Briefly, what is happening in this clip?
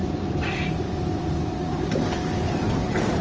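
Interior of a Kawasaki C151 metro train coming to a stop at an underground station.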